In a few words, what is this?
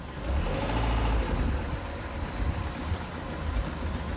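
car engine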